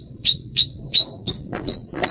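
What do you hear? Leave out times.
Bayeman bird giving its 'ngepik' call.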